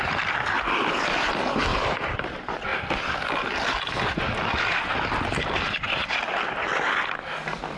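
Hockey skates scraping and carving across snow-covered outdoor ice in a steady hiss, broken by sharp clacks of a hockey stick on the puck.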